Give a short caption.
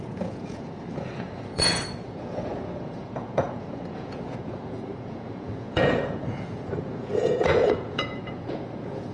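A serving spoon knocking and clinking against a non-stick pot and a white ceramic serving dish as curry is spooned out.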